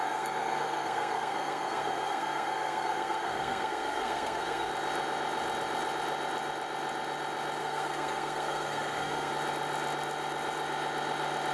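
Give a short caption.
Radio-controlled model fire truck running steadily while its water cannon sprays: a constant mechanical hum with a strong, steady whine.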